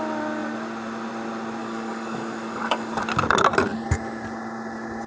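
A last sung note trails off over a steady hum, then a quick run of clicks and knocks about three seconds in as the phone recording it is handled.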